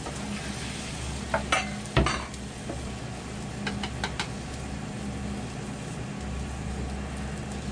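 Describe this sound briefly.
Restaurant kitchen work in three parts. First liquid is poured from a plastic bucket into a stockpot.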